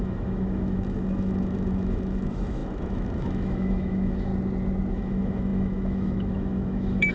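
Steady engine drone and road rumble inside a car's cabin while driving. A short high beep comes near the end.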